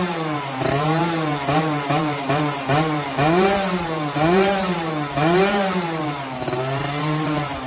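Yamaha F1ZR two-stroke single-cylinder engine revving through a Creampie aftermarket racing exhaust. The throttle is blipped over and over, so the pitch rises and falls about once a second, then settles lower and steadier near the end.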